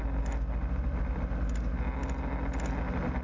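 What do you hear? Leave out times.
Helicopter in flight, its rotor and engine making a steady, loud drone with several steady low tones.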